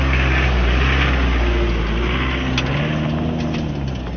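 Toyota 4Runner engine revving hard as the SUV accelerates away up a dirt track. Its pitch climbs and drops twice, and the sound fades as the vehicle pulls off.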